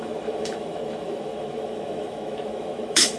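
Hand hammer striking a hot slitter driven into a glowing steel hammer blank on a bolster block: after a pause with a light tap about half a second in, a sharp ringing blow comes near the end and another just as it ends, over a steady background hum.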